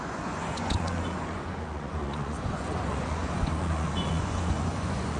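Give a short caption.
Street traffic.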